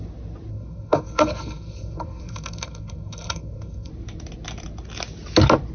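Small wooden craft pieces and tools handled and set down on a wooden tabletop: two sharp knocks about half a second in, a run of light clicks and rattles, then a louder double knock near the end.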